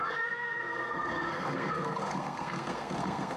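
Horse whinnying in a film soundtrack played over a hall's loudspeakers: one long call that rises and then holds at the start, and another beginning near the end.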